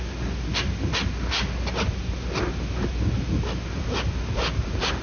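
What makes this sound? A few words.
painting strokes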